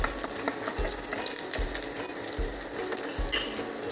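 Garlic cloves sizzling and crackling in hot oil in a steel kadhai, with a wooden spatula stirring them at first.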